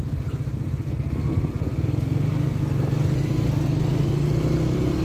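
A motor vehicle's engine running with a steady low hum, growing a little louder about two seconds in.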